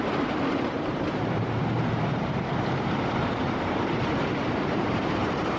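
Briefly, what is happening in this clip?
Custom Coasters International wooden roller coaster train running along its track.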